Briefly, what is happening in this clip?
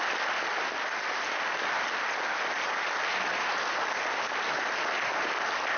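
Audience applauding.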